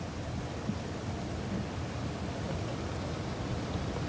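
Steady outdoor background noise on a golf course microphone, a low even rush like wind.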